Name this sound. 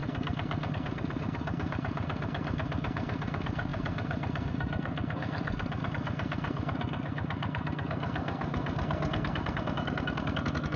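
tractor engine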